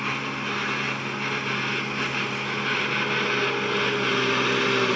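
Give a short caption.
Diesel engines of heavy Tata goods trucks running as they drive on a dirt road, the engine note rising and falling.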